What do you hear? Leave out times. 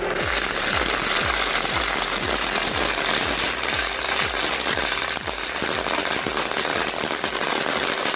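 CO2 semi-automatic (MAG) welding arc crackling steadily as the wire feeds into the weld pool on thick steel plate.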